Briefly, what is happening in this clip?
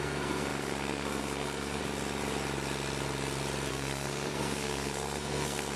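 Carlton stump grinder's engine running steadily as its cutting wheel grinds down a tree stump.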